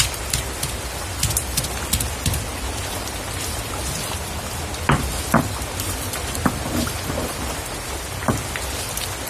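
Stone roller being rolled and knocked on a flat stone grinding slab, crushing green chillies and shallots: scattered, irregular knocks and clicks, the loudest about four and a half seconds in, over a steady hiss.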